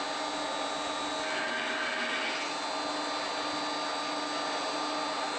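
Automated drilling unit of a CNC drilling line for steel profiles running with a steady machine whine of several constant tones over a hiss. A short rush of extra hiss comes about one and a half seconds in.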